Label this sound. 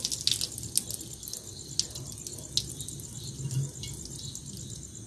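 urination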